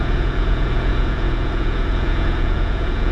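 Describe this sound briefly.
Light aircraft's engine and propeller running steadily in flight, heard inside the cockpit as a constant low drone with no change in pitch.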